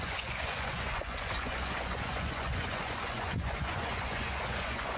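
Loud rushing noise with irregular low gusts and a few knocks: wind buffeting the microphone.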